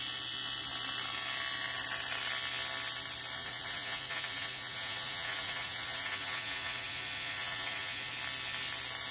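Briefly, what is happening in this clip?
AC TIG welding arc on aluminum buzzing steadily.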